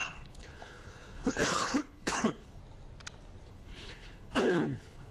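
A man coughing: two quick coughs about one and a half seconds in, and another cough or throat-clear near the end.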